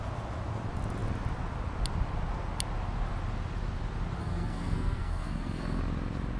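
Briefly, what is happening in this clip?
Small petrol engine of a zero-turn riding mower running steadily at idle.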